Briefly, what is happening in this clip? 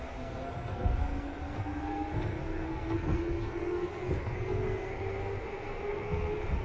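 Seibu 2000 series electric train pulling away and accelerating, heard from inside the car above the line breaker.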